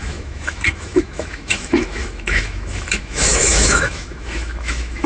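Close-up eating by hand: fingers squelching through rice and curry on the plate, with chewing and lip-smacking clicks, and a louder wet rush about three and a half seconds in as a handful goes into the mouth.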